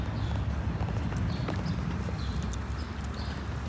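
Footsteps of a person and a dog walking on asphalt, faint scattered clicks over a steady low rumble.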